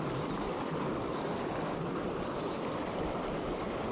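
Shallow mountain creek rushing over a rocky riffle, a steady wash of running water. Three short, faint high hisses come through it about a second apart.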